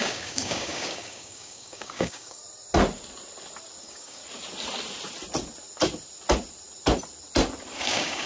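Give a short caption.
Machete chopping at a fan palm's leaf stalks.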